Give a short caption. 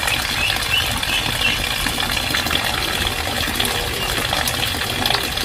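Water running and trickling steadily.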